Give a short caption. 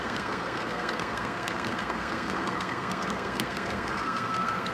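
S scale model freight train rolling along the layout's track: a steady rumble of wheels on rail, dotted with small clicks as the wheels pass rail joints.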